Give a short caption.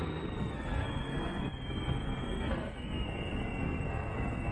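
Electric motor and spinning propeller of a Great Planes Electrifly Cub RC model plane, heard from an onboard camera over loud airflow rush. A high whine sinks slowly in pitch.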